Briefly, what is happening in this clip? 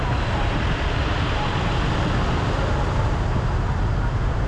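Steady road traffic noise: the continuous rumble of motor vehicles passing.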